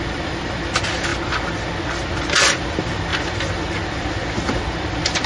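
Steady low background hum, with a few faint light clicks and one short rustle-like hiss near the middle.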